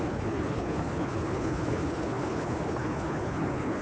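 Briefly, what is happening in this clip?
Steady rushing of sea surf breaking on a sandy shore, with wind rumbling on the microphone.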